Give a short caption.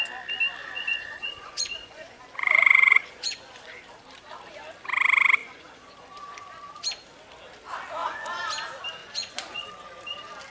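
Frogs calling at a pond.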